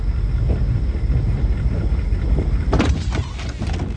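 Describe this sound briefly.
Drama soundtrack.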